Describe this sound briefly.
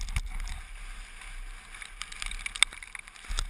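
Mountain bike riding fast down a rough dirt trail, heard from a helmet-mounted camera. Wind buffets the microphone with a heavy rumble, and the chain, frame and tyres rattle and click sharply over the bumps.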